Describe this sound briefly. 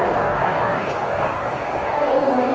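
Airbus A321 airliner landing: steady jet-engine noise as it meets the runway and rolls out.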